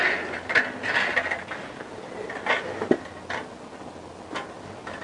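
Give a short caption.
Head gasket being worked down over the cylinder studs of a Honda CBR1000F engine block by hand: light metallic scraping, rattling and clicks as it catches on the studs.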